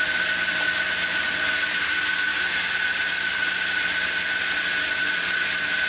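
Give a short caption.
Large sawmill band saw running with a steady high whine, sawing timber.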